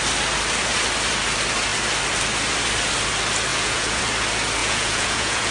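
Heavy rain falling, a loud, steady, even downpour with no let-up.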